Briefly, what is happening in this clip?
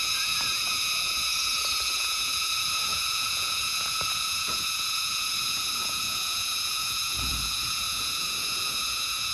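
Steady, high-pitched insect chorus of several layered pitches, with a few short bird chirps early on.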